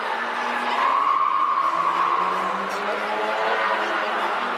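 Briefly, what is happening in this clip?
Drift car engine held at high revs, its pitch rising and falling repeatedly as the car slides sideways, over the hiss and squeal of tyres spinning and skidding.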